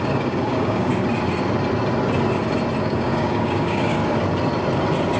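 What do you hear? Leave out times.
White Cap VG2200LJG automatic steam capper running under power: its drive gearing and tabletop conveyor chain make a loud, steady mechanical sound with several steady tones layered through it.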